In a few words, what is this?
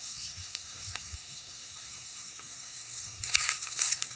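leaves rustling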